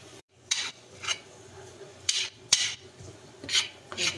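A spoon scraping and clinking against a cooking pan while mixing spices into boiled potatoes, in a string of short, irregular strokes.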